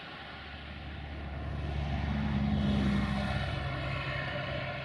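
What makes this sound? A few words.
engine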